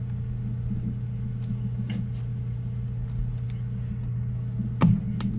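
Trading cards handled by gloved hands: a few light clicks and one sharp knock near the end, over a steady low hum.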